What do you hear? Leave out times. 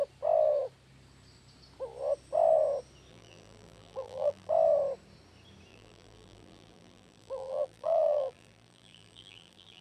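Spotted dove cooing: repeated phrases of two or three short notes.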